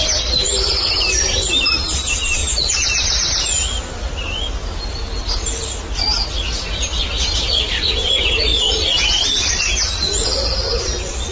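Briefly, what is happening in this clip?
High-pitched animal calls: repeated short chirps with stretches of rapid trilling, over a low wavering drone.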